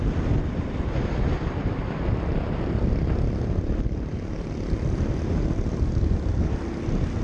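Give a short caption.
Motorcycle engine running at speed under heavy, steady wind buffeting on a helmet-mounted microphone.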